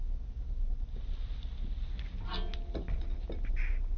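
Small handling sounds of hands working a wire and a flux syringe: a few light clicks and a brief squeak about two and a half seconds in, over a steady low hum.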